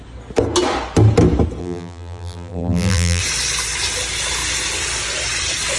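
A few sharp metal knocks as a cooking pot is handled and set down in a stainless steel sink. About three seconds in, the kitchen tap is turned on and runs steadily, water pouring into the pot over lemon slices and chopped ginger.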